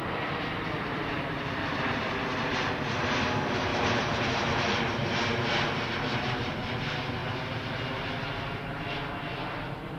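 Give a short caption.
Twin-engine widebody jet airliner passing overhead.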